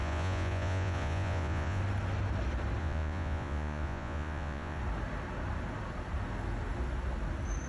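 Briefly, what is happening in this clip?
Street traffic heard from above: steady road noise from passing cars.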